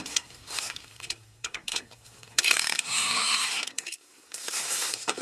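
Milwaukee M18 cordless impact wrench on a sway bar link nut: a string of sharp rattling clicks in short bursts, then a steady whine for about a second that falls in pitch as the tool stops, as the nut comes loose and spins off.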